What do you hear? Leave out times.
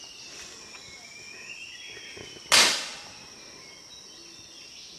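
Forest ambience.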